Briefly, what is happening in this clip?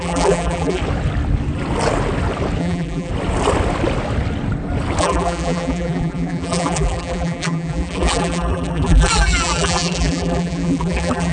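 Wind on the microphone and water lapping, with the clicks of a baitcasting reel being handled.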